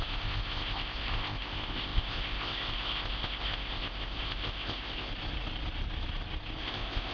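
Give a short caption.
International 4700 box truck's engine idling steadily.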